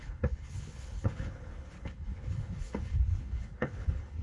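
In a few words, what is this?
footsteps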